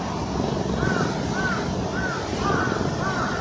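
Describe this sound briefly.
Tabby cat purring steadily while its head is stroked.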